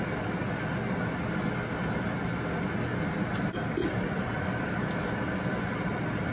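Steady sizzle of potato fries frying in hot oil in a pan, over the steady hum of a running fan. A metal slotted spoon clinks sharply against the pan once, about four seconds in, with a few lighter taps around it as the fries are turned.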